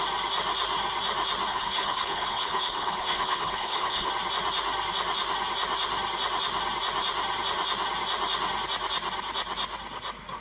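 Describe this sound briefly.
Zimo sound decoder in a Hornby OO gauge LNER A4 model locomotive, playing steady steam-engine exhaust chuffs with hiss through its small speaker.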